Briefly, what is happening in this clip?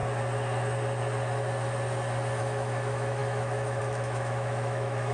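Metal lathe running at a steady speed with its four-jaw chuck spinning: a steady low hum with a higher whine above it, as the tool turns a tool-steel cam down to diameter.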